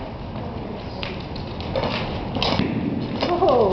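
A horse walking on arena footing, its hooves giving irregular knocks and thuds that begin about a second in. A short voice rises and falls near the end.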